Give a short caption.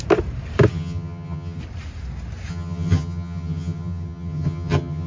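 Several separate knocks.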